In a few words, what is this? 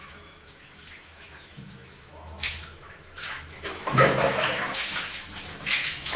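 pouring water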